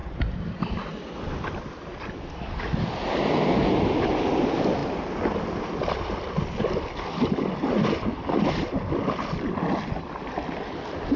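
Small sea waves washing and breaking over shoreline rocks at the water's edge, the surf growing louder about three and a half seconds in, with wind on the microphone and scattered sharp clicks.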